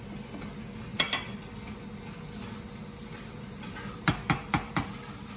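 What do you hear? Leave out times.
Wooden spatula stirring milk just curdled with vinegar for paneer in a metal pot, over a steady low hum.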